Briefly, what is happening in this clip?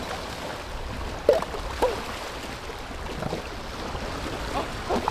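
Small lake waves lapping and washing against a rocky shoreline, a steady wash of water with a few sharper splashes.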